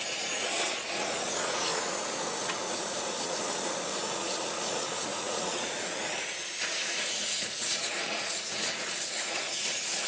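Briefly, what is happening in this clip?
Oxy-fuel torch flame hissing steadily as it heats a steam engine crankshaft's crank web to melt the old babbitt out.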